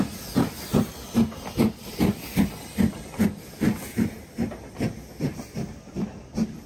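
LMS Stanier Black Five two-cylinder 4-6-0 steam locomotive working a train away at low speed: steady exhaust chuffs, about two and a half a second, over the hiss of steam escaping around its cylinders, the beats growing a little fainter near the end as it draws away.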